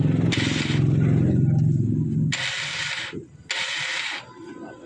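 Yamaha Mio Soul scooter's starter being cranked with the belt cover off: a pulsing whir for about two and a half seconds, then two shorter noisy bursts. The starter clutch (Bendix drive) is slipping and not gripping, so the starter gear spins without catching the engine.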